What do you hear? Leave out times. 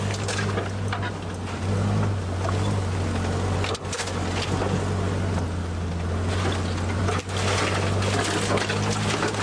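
1984 Datsun/Nissan pickup's engine running steadily as it drives a rough trail, heard from inside the cab, with tree branches scraping and brushing along the body and windshield.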